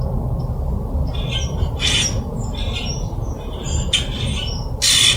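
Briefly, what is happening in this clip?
Common grackles giving short, harsh, raspy calls, about a dozen at irregular spacing, over a steady low rumble.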